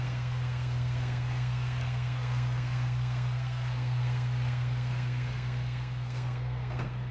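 A steady low machine hum with a hiss above it, unchanging throughout, and two light clicks near the end.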